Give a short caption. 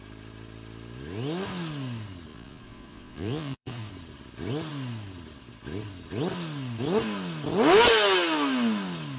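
Motorcycle engine revving in repeated throttle blips.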